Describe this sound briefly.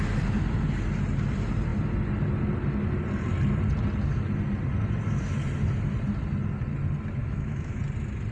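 Road noise heard from inside a moving car in city traffic.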